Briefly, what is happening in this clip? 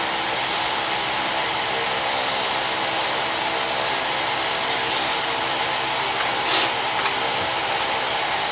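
Hot-air rework station blowing steadily, a constant airy hiss with a hum.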